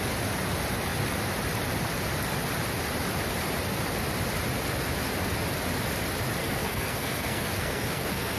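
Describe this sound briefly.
Small waterfall running down stepped stone ledges: a steady rush and splash of falling water.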